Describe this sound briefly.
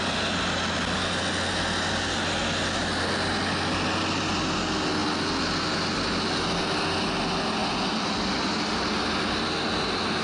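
Diesel engine of a forestry forwarder running hard while the machine works through deep mud, a loud, steady drone.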